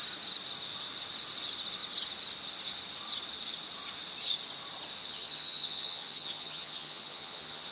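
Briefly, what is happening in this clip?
An owl hooting.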